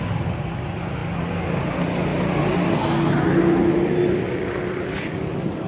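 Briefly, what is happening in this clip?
A motor vehicle passing on the road.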